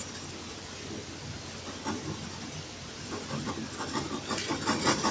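Pen nib scratching on paper in quick short strokes as scribbled grass and loops are drawn; faint, growing busier and louder in the last couple of seconds.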